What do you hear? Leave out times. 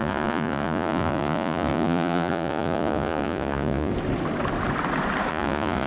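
Small waves breaking and washing over a pebble beach in surges.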